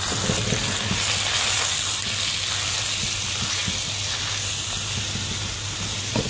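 Fresh squid pieces sizzling in hot oil in a pan, having just been added to fried pounded garlic and chili, with a steady frying hiss. A metal spatula stirring them gives a few faint knocks.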